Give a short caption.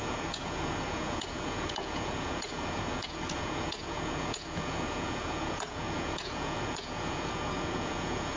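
A tractor-driven vertical hydraulic log splitter running steadily.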